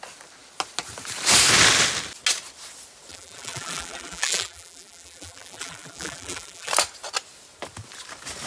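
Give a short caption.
Metal shovel digging into soil and tossing it.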